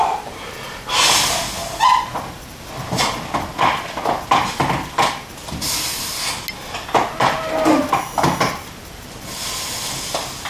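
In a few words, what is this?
breathing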